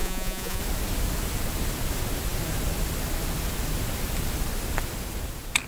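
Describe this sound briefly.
Wind buffeting the microphone: a loud, steady, rushing rumble with hiss.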